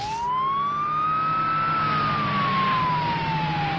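Police vehicle siren wailing in a single slow cycle: the pitch rises for about two seconds, then falls slowly, over a steady low hum.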